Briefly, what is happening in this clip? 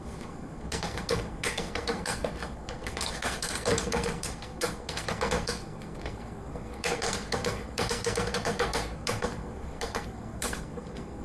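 Typing on a computer keyboard: faint runs of quick keystrokes in several bursts, with short pauses between them.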